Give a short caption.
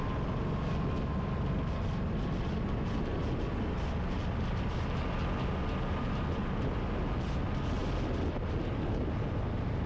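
Motorcycle on the move with heavy wind noise on the microphone.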